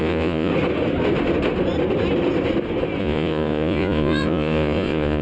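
Steel roller coaster train being pulled up its chain lift hill: a continuous rapid clacking of the anti-rollback dogs with the rattle of the lift chain.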